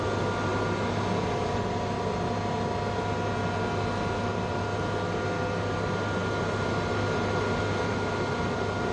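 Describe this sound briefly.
Steady, loud drone of running machinery with several steady whining tones over it.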